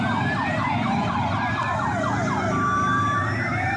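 Several sirens sounding at once: a fast repeating yelp over slow rising wails, with a steady tone joining near the end. Motorcycle engines run underneath as the escort column rides up.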